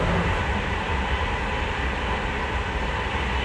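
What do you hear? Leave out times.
LNER InterCity 225 electric express train approaching and passing at speed.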